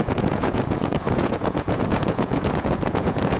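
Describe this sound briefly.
Russian suburban electric train (elektrichka) running at speed, heard at a passenger window: a steady rumble with dense, constant rattling from the wheels and car, and wind noise on the microphone.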